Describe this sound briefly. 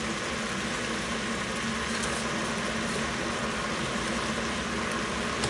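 Chicken and diced vegetables sizzling gently in an Instant Pot's stainless inner pot on sauté, with scattered light clicks.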